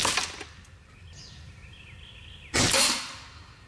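Two shots from a Reximex Throne Gen 2 Compact .22 PCP bullpup air rifle, about two and a half seconds apart, each sharp and brief and fading within about half a second.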